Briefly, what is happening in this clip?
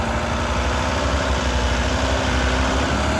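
Motorcycle engine running on a dirt road, with a heavy low rumble.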